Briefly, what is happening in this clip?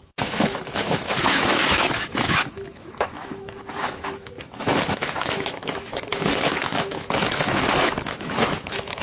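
Plastic candy bags crinkling as they are handled and opened, and wrapped fun-size candy pouring into a plastic bucket.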